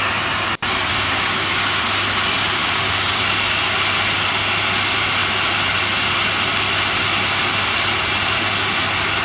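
Spinach pakoras deep-frying in hot oil in a kadhai: a steady sizzle of bubbling oil, breaking off briefly about half a second in.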